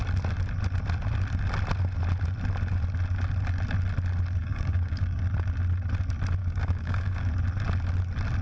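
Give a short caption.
Steady low rumble of wind and ride noise on a bike-mounted action camera as a mountain bike rolls down a loose gravel track, with many small knocks and rattles from the tyres and frame over the stones.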